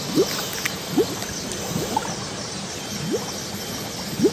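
Steady flow of water in an irrigation channel, with several short rising chirps about one a second.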